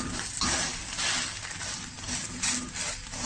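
Thin layer of beaten egg sizzling in hot oil in a metal wok, with a perforated metal spatula scraping the wok several times as the egg is turned.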